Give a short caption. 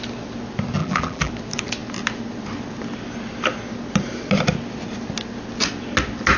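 Irregular clicks, knocks and short scrapes of a screwdriver and a thin flat tool prying at the plastic case of a Motorola Ultra Classic 2 brick phone, working to split it open.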